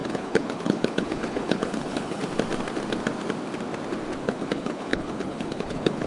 Akti Miaouli, Chania, Greece - flaping in the wind
cloth screen flapping in the strong wind (sony d50)